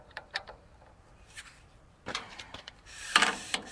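Metal fittings on a sawmill head being handled: a few light clicks and knocks, then a rubbing scrape about three seconds in.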